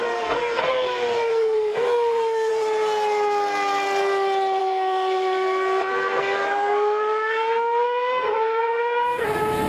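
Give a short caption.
Force India VJM05 Formula 1 car's 2.4-litre Mercedes V8 running at high revs on track. Its pitch sags and climbs again, with sharp steps at the gear changes.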